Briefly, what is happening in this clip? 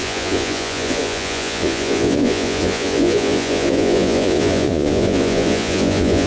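Heavy rain falling steadily.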